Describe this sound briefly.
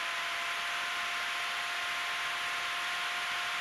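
Electric motor and propeller of a HobbyZone Super Cub RC plane running steadily in flight, heard from a camera on the plane, a steady whine over loud airflow hiss. The whine's pitch creeps slowly upward.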